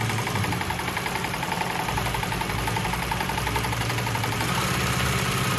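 Consew industrial walking-foot lockstitch sewing machine running steadily, stitching through a thick crocodile-embossed strap with an even, rapid rhythm of needle strokes over the motor's hum. It stops near the end.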